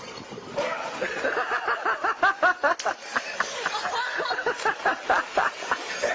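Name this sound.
laughter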